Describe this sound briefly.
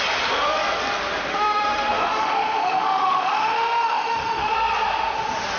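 Rink sound of an ice hockey game.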